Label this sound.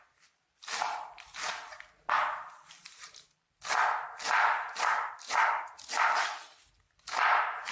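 knife chopping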